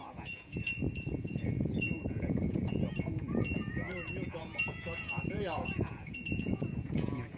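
Voices talking, with short, high ringing tones repeating many times over them, like a small bell or chime.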